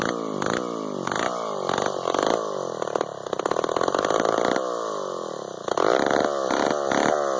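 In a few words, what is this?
chainsaw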